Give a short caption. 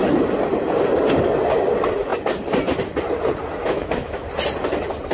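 Sri Lanka Railways train running along the track: a steady rumble of the wheels and carriage with quick clattering clicks over the rails.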